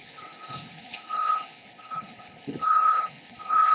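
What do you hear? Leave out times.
Fire engine's reversing alarm beeping as the pumper backs up.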